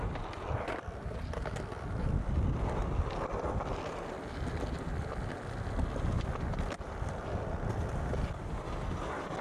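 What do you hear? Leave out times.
Skateboard wheels rolling over concrete in a steady rumble, broken several times by sharp clacks of the board's tail popping and the board landing during flatground tricks.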